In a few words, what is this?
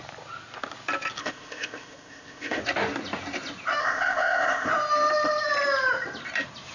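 rooster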